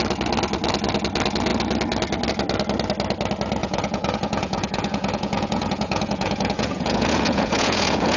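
Harley-Davidson 103-cubic-inch stroked V-twin, with Beta stroker flywheel and 10.5:1 compression, running through RB Racing exhaust pipes as a steady run of exhaust pulses. It grows louder and brighter about six and a half seconds in.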